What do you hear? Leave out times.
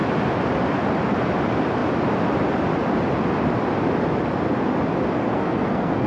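River water rushing over rocks through rapids and small cascades: a steady, unbroken whitewater rush.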